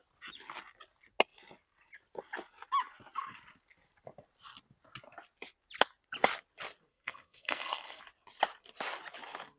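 Coconut husk being torn off by hand: a run of sharp cracks and snaps of the fibrous husk, with short rasping, tearing bursts as the fibre rips away.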